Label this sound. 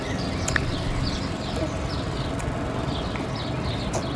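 bird chirps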